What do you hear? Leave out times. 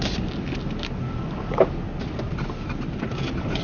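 Small car crawling along a rutted dirt forest track, heard from inside the cabin: a steady low engine-and-tyre rumble with frequent short knocks and rattles as it rolls over bumps and potholes.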